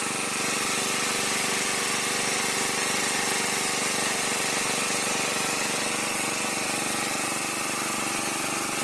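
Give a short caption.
Small petrol engine of a portable water pump running steadily at constant speed, pumping water out of a ditch.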